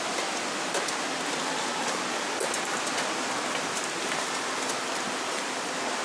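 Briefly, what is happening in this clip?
Outdoor street ambience: a steady hiss with scattered sharp clicks and taps at irregular moments.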